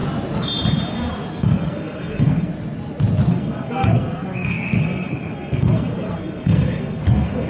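A basketball being dribbled on a hardwood court in an echoing gym, bouncing about once every 0.8 seconds.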